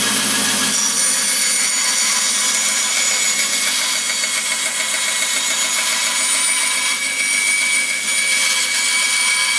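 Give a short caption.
Band saw running and cutting a curve, a steady whine with several fixed tones over a rushing noise.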